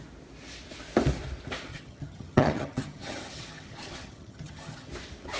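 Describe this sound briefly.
Parts being packed into a cardboard box: a few soft thuds as items are set down against the cardboard, with plastic wrapping rustling.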